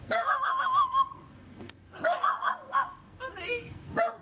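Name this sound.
dog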